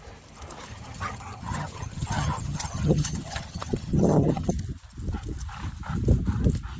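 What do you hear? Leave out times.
Dogo Argentino dogs play-fighting: rough growls and grunts in several bursts, with paws scuffling on the grass.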